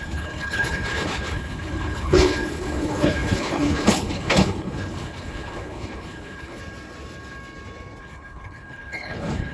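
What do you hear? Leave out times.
Freight train of covered hopper cars rolling past at a grade crossing: a continuous low rumble of wheels on rail.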